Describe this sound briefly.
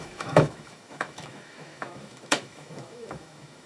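Scattered sharp clicks and knocks of hard objects being handled, about eight in all.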